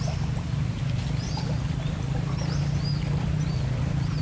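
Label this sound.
bird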